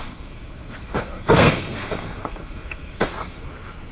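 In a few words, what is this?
knocks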